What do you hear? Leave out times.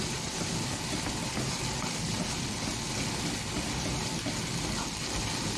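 Diced pork and onion sizzling in a nonstick frying pan while being stirred, with small scrapes and clicks of the utensil against the pan.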